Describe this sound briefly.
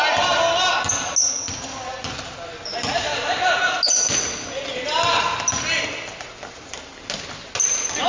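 Basketball bouncing on a hardwood court in a large, echoing gym, with players' voices calling out during play.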